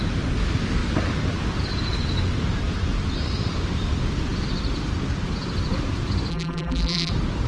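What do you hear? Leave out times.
Low wind rumble on the microphone.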